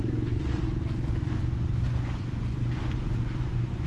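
A large racing engine idling with a rough, choppy beat.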